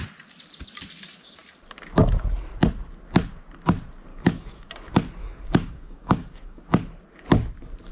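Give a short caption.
Wood being chopped with an axe.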